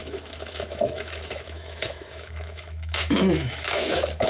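Clear plastic wrapping on a rolled diamond painting canvas crinkling as hands work at it, then a short loud rip of the plastic about four seconds in.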